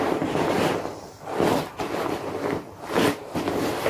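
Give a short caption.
Pink vinyl inflatable swimming pool being squeezed and handled, its plastic rustling and crinkling in irregular bursts.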